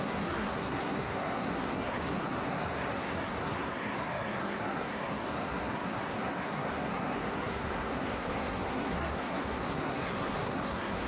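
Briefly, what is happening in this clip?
Shallow rocky mountain creek rushing and splashing over boulders in small rapids: a steady, even water noise.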